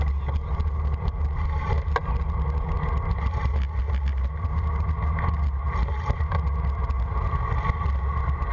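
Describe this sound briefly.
Wind buffeting the microphone of a bicycle-mounted camera on a fast downhill ride, a steady loud low rumble mixed with tyre noise on asphalt. A few short knocks from bumps in the road come through it.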